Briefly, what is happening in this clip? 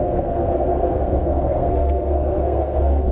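Loud, steady rumble of wind and road noise on the microphone of a GoPro mounted on a moving bicycle.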